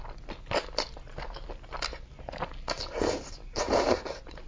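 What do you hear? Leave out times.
Close-miked mouth sounds of a person eating thick noodles in a spicy sauce: steady wet chewing and smacking, broken by several longer slurps as strands are drawn in.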